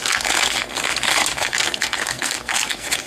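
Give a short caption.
A small postal packet and the little bag inside it being crumpled and unwrapped by hand: steady crinkling and crackling of the packaging.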